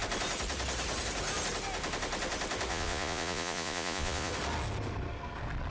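Rapid automatic gunfire from rifles and a machine gun, a fast unbroken string of shots that stops about four and a half seconds in.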